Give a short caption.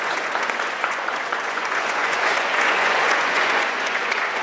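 Audience applauding.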